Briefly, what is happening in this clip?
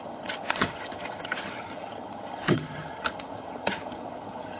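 Small axe chopping into a log.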